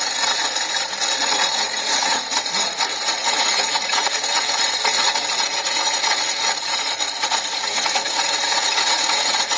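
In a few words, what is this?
gear mechanism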